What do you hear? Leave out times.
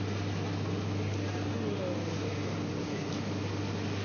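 Steady low hum of footwear-factory machinery running without pause, with faint voices in the background.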